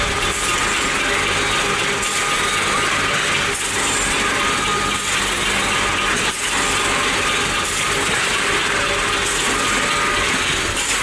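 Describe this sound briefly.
Palletizing line running: a robot arm and roller conveyor handling sacks, a steady mechanical din with hiss.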